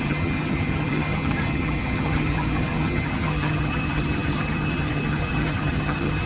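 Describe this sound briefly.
Bryant Preferred Series heat pump outdoor unit running through its defrost cycle: a steady hum with several fixed tones over an even hiss, with a few faint ticks.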